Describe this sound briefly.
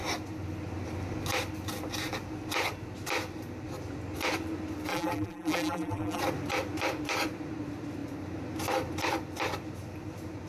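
Knife chopping on a cutting board.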